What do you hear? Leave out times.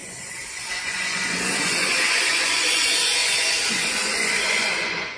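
Factory machinery on a solid-surface casting line.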